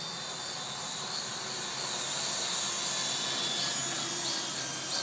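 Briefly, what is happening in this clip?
MJX F45 RC helicopter's electric motor whining and rotor blades whirring as it hovers low.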